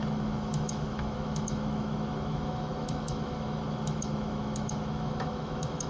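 Computer mouse button clicks: about six quick double clicks, each a press and release, spaced roughly a second apart, with a few softer single clicks. A faint steady low hum runs underneath.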